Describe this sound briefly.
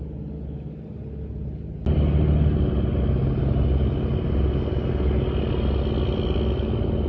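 An engine running steadily with a low hum.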